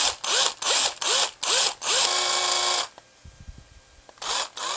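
Cordless drill with a 3/8-inch Forstner bit boring a shallow eye socket into a wooden lure body. It runs in short trigger bursts, about three a second, each one spinning up in pitch, then runs steadily for under a second. After a pause come two more bursts, the last a longer spin-up that stops sharply.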